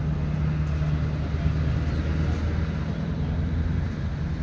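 Hitachi 890 excavator's diesel engine running steadily with a low hum.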